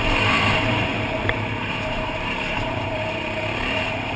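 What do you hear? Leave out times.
Yamaha dirt bike engine running under way on a rough dirt track.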